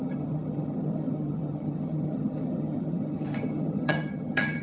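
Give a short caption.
Hand hammer striking red-hot angle iron on an anvil, in quick runs of three to five ringing blows.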